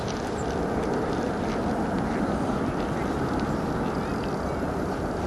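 Distant, steady low rumble of the four jet engines of a Boeing 747 Shuttle Carrier Aircraft flying overhead.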